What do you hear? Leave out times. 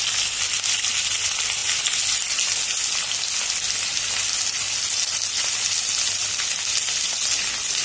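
Sliced onions, green chilies and capsicum sizzling steadily in hot mustard oil in a kadai.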